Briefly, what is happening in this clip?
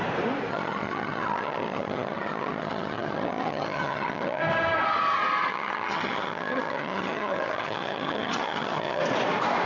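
A futsal ball being kicked and bouncing on the court, with repeated sharp thuds, under a steady mix of players' and spectators' shouts and chatter in a large hall.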